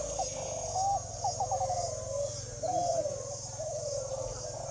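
A chorus of caged spotted doves (derkuku) cooing, many short rounded coos overlapping one another without a break. The coos bunch up and grow louder about one second and three seconds in.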